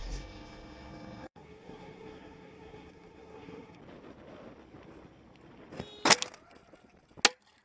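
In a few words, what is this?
vehicle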